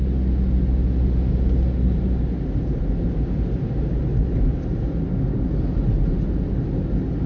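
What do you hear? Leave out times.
Car engine and tyre noise heard from inside the cabin as the car pulls away on a wet road.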